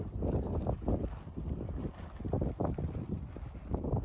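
Wind buffeting the microphone in irregular gusts, a heavy low rumble that comes and goes.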